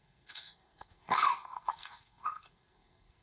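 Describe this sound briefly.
Slime being squeezed and poked by hand: clusters of short clicks, pops and squishes with silent gaps between them.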